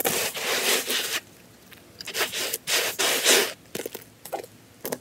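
Hands sweeping and pressing fine play sand in a sandbox, two long gritty swishes of sand rustling and scraping, then a few short light taps and ticks near the end.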